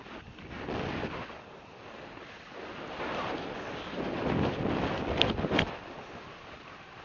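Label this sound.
wind noise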